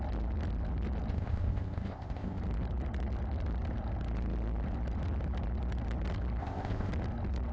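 Wind buffeting an action camera's microphone on a racing bicycle at about 40 km/h, with road-bike tyres rumbling over brick paving. A loud, steady roar, heaviest at the low end, with constant small knocks.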